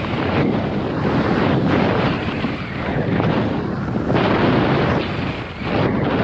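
Wind buffeting the microphone of a skier's body-worn camera while skiing downhill into a strong headwind: a loud, uneven rushing that swells and dips every second or so.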